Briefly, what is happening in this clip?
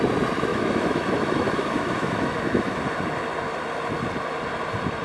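Tractor engine running steadily under load.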